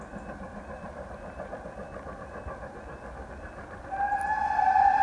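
Over a steady background hiss, the whistle of the GWR Manor-class 4-6-0 steam locomotive Odney Manor starts about four seconds in and holds one long, steady note. It is the usual warning as a train approaches a crossing.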